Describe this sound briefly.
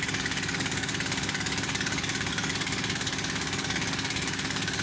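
Engines of a small portable water-well drilling rig and its mud pump running steadily under load while drilling, with an even, fast firing pulse.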